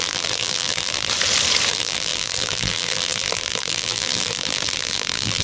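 Pork belly pieces deep-frying in hot oil: a steady sizzle scattered with many small crackles and pops. The sizzle breaks off for a moment near the end.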